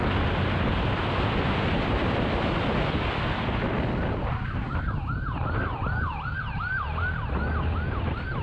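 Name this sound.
police siren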